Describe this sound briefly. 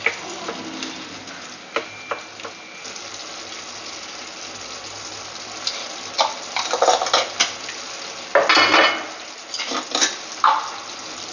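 Tomato, pepper and onion sauce simmering and sizzling in a frying pan, with a steady hiss. Over it come sharp clatters and knocks against the pan in several clusters, from a utensil stirring and tapping.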